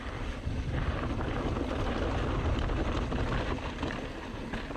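Mountain bike rolling fast down a dry, rocky dirt trail: a steady rumble of tyres on dirt and loose rock with small clicks and rattles from the bike, under wind buffeting the microphone.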